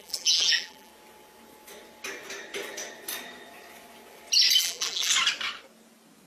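Budgerigars chirping and squawking: a short call about half a second in, a run of softer chirps a couple of seconds later, and a loud burst of calls near the end.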